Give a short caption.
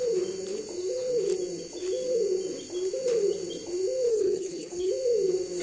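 Domestic pigeon cooing.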